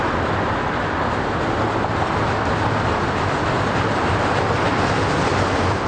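Freight train of autorack cars rolling past on the rails: a steady, loud noise of wheels on track, dropping suddenly near the end.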